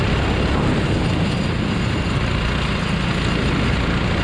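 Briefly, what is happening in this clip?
Go-kart engine running hard in a race, heard from on board, its note shifting in pitch with the throttle, over a steady rush of wind and road noise.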